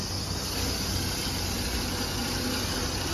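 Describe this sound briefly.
Evening outdoor ambience.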